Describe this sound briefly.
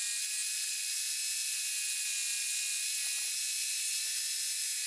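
Homemade scroll saw running while cutting wood: a steady high-pitched mechanical whine with a fast rattle from the reciprocating blade mechanism.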